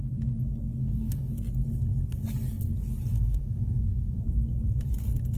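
Car rolling slowly over snow on Kumho WinterCraft SUV Ice WS31 studded winter tyres, heard from inside the cabin: a steady low rumble of engine and tyres with no throttle applied, and scattered sharp clicks and crunches, more of them near the end.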